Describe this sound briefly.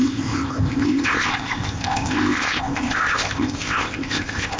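Water trickling and splashing in a small garden fountain pool, with irregular splashes as a dog moves about in the water.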